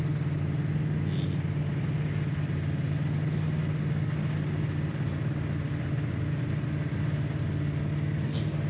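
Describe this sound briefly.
Snowmobile engine running steadily under way.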